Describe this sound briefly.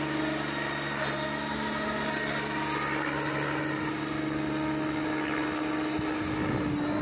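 Align T-Rex 700 radio-controlled model helicopter flying, its rotor and motor whining at a pitch that rises and falls as it passes and manoeuvres.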